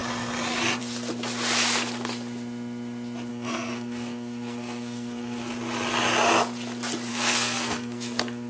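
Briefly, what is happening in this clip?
Steady electrical mains hum, with irregular rubbing and scraping as hands handle a leather rifle scabbard.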